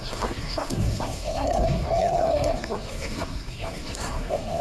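Birds calling: a low call about half a second long comes several times, over many quick high chirps that fall in pitch.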